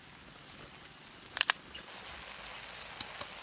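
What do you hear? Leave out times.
Kitchen knife on a bamboo cutting board.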